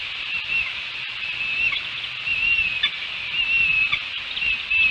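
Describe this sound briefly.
Bald eaglet chicks peeping in thin, wavering high chirps, the begging calls of young being fed, over a steady high-pitched background chorus.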